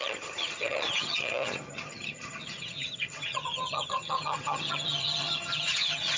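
A flock of chickens in a coop: young chicks peeping with short high chirps throughout, and an adult bird giving a quick run of about half a dozen clucks about three seconds in.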